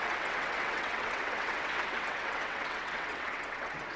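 Crowd applauding, a dense steady clapping that eases off slightly near the end.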